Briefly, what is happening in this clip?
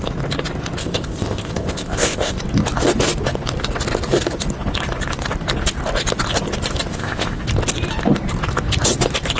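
Close-miked eating sounds: wet chewing and mouth noises with many small irregular clicks and scrapes.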